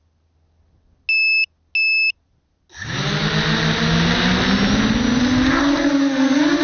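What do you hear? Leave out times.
ZMR250 quadcopter: two short beeps as it arms.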